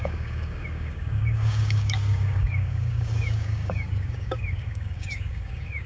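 A small bird chirping over and over, with short falling chirps about twice a second, faint against the outdoor background. A few light clicks of a ladle against clay bowls are also heard.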